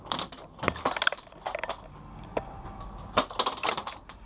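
Bursts of airsoft fire: clusters of rapid sharp clicks and snaps, in three bursts, loudest a little after one second and again from about three and a half seconds in.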